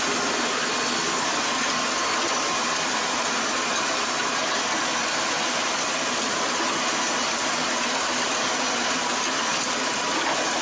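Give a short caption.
Tractor engine running steadily under load while its rear rotary tiller churns through wet paddy mud, with a steady whine from the drive over the dense mechanical noise.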